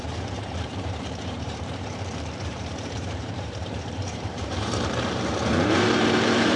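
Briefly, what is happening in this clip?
Two Super Comp drag racing cars, a V8 dragster and a door car, running at the starting line.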